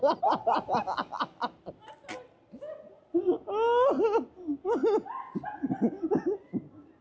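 A person laughing hard, a quick run of ha-ha bursts for about two seconds, then more broken laughs and gliding yelps.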